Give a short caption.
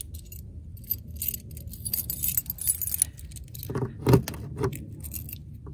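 A bunch of keys jangling on a key ring as a key is worked into the lock of a motorhome's exterior compartment door.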